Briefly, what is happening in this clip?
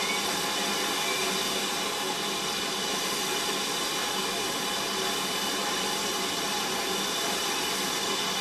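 BR Standard Class 4MT 2-6-0 steam locomotive standing and letting off steam: a steady hiss with several faint whistling tones in it, unbroken throughout.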